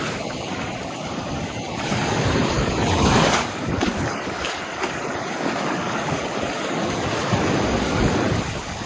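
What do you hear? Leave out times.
Surf on a sandy beach.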